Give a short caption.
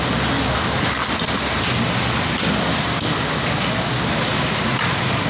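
Scattered clicks, taps and short rustles of a Honda CR-V power-window regulator's steel cables and cable housings being handled and laid on cardboard.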